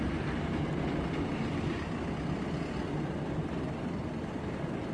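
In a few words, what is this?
train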